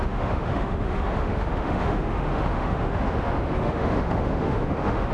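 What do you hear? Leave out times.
Steady wind buffeting a moving action camera's microphone, a loud, even rushing and rumble with no engine note standing out.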